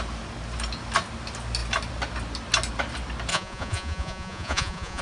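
Irregular light metallic clicks and clinks, a few a second, over a low steady rumble, as an engine is lifted out of the engine bay on a hydraulic shop crane.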